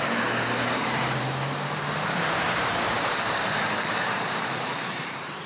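A road vehicle driving past close by: a steady engine hum under a rush of road noise that fades away over the last second or two.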